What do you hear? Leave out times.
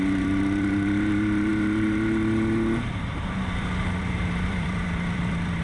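Yamaha XS850 inline-three motorcycle engine pulling up through the gears, with wind rushing past.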